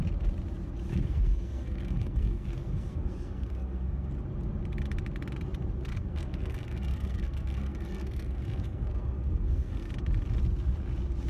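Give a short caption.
A car heard from inside its cabin.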